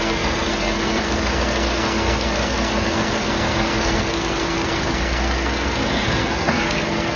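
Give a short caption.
Toyota RAV4 engine idling steadily, with a constant low hum and drone.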